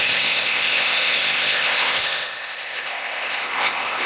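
An indoor shooting range's motorized target carrier runs along its track, bringing the paper target back to the booth with a steady mechanical whir. The whir stops with a short knock about two seconds in, and a fainter steady noise continues after it.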